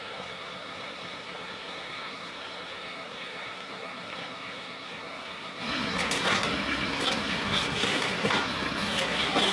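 An engine idling steadily with a low hum, coming in suddenly about five and a half seconds in after a quieter stretch of even background noise, with scattered knocks and clatter over it.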